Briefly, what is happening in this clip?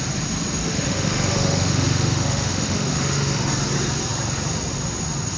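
A steady low engine hum with a constant high-pitched whine above it.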